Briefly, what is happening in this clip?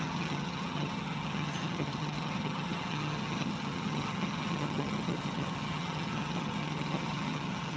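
Engine running steadily with a low, even hum as a boat's net hauler winds in a fishing net, over wind and water noise.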